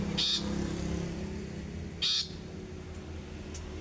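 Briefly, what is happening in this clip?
Long-tailed shrike (cendet) calling its clipped 'toet toet tet tet' notes.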